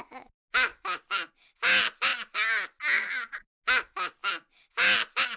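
A baby laughing: runs of short, high-pitched giggles and squeals, broken by a few brief silent gaps.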